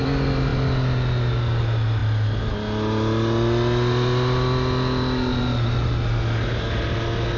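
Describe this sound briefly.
Triumph Street Triple RS inline three-cylinder engine under way. Its revs climb and fall back several times, with sudden steps in pitch as the throttle closes and gears change.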